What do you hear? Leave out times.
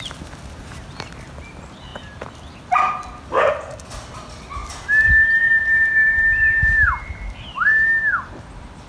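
Shepherd's whistle commands to a working sheepdog.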